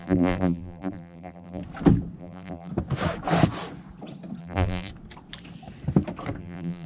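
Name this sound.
kayak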